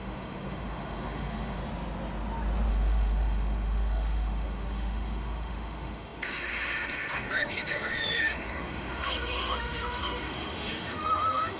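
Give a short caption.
City traffic heard from inside a car.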